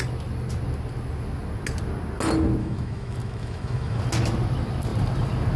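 Light clicks and knocks of pliers and other hand tools handled on a tabletop, the loudest a sharp knock with a short ring about two seconds in.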